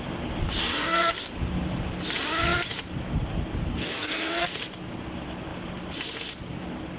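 Pneumatic air ratchet run in five short bursts, each a hissing spin-up with a rising whine, as it runs down the connecting rod cap bolts of a Cummins QST30 diesel engine.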